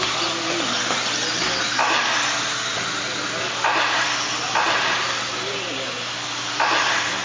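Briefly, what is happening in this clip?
Electric 17.5-turn brushless RC buggies racing on an indoor dirt track: motor whine that rises and falls in pitch, and several rushes of tyre and chassis noise as cars pass.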